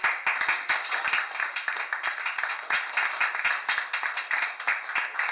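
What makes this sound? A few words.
applause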